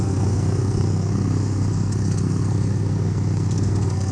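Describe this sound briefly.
Yamaha Virago 250's air-cooled V-twin engine running under way.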